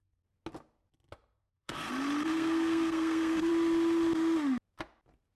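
Two short clicks, then a Black+Decker personal blender grinding ginger, garlic, lemongrass and chili into a paste. Its motor spins up quickly, runs loud and steady for about three seconds, then winds down and stops.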